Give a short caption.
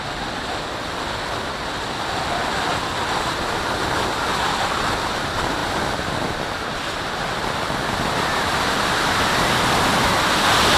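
Wind rushing over the microphone of an onboard camera riding on a radio-controlled Valenta Salto H101 glider in flight, a steady rush of air with no motor.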